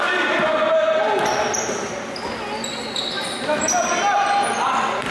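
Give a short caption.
Basketball game on a hardwood gym court: the ball bouncing, sneakers squeaking, and players and spectators calling out and chattering, all echoing in the hall.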